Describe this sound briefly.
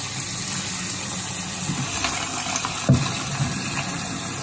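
Kitchen tap running steadily, filling a large pot of snails with water.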